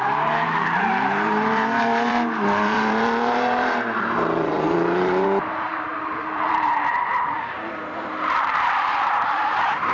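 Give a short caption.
Drift cars sliding sideways in tandem, their tyres squealing loudly while the engines rev up and down on the throttle. The sound breaks off and changes abruptly several times as one clip cuts to the next.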